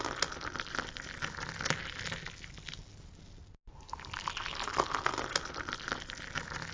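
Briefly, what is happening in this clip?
Splashing, trickling water with fine droplet crackle.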